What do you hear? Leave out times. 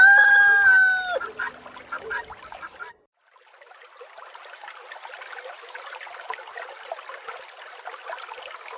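Roosters crowing one after another.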